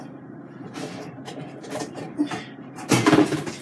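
Under-sink kitchen cabinet being opened and rummaged through: soft knocks and shuffling of items inside, then a louder clatter about three seconds in as things are moved about.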